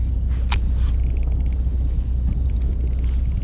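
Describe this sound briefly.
Steady low rumble aboard a fishing boat at sea.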